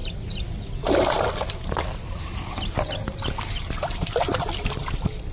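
Water splashing and sloshing as a cast net is drawn in through shallow water, with a tilapia caught in it flapping at the surface; the loudest splash comes about half a second in. Small birds chirp faintly.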